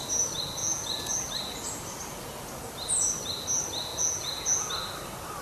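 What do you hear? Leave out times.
Pale thrush giving its rattling 'jiriri' call.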